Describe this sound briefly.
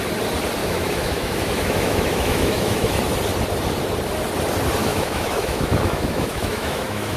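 Sea waves breaking and washing over shoreline rocks in a continuous, surging rush of surf. Strong wind is buffeting the microphone.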